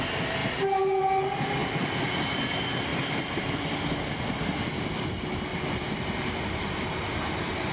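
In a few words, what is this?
bus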